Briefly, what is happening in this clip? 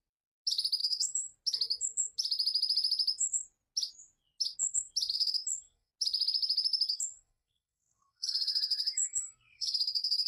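Male kolibri ninja sunbird singing: loud, high-pitched bursts of rapid repeated sharp notes in short phrases with brief pauses between them.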